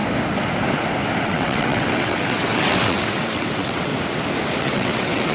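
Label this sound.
ocean waves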